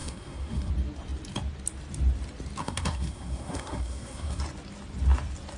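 Chewing a mouthful of dry white chalk-like mineral: irregular crunches and crackles over dull low jaw thumps, with louder crunches about two seconds in and again near the end.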